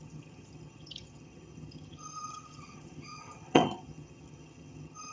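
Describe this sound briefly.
Milk poured into a glass mixing bowl of flour and egg.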